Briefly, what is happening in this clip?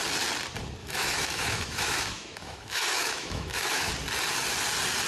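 Fireworks cake firing volleys of rising comets with squiggling tails.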